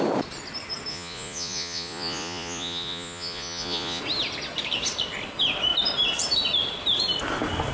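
Several small birds singing in woodland: many short chirps, sweeps and trills over a quiet background. It opens with half a second of loud wind noise that cuts off suddenly, and a rustling noise comes in near the end.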